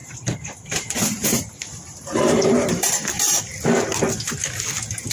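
Plates and utensils clinking, with a few separate knocks in the first two seconds, then oil sizzling around quesadillas deep-frying in a metal pan.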